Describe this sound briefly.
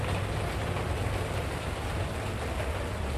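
Wind buffeting the microphone outdoors: a steady low rumble with hiss.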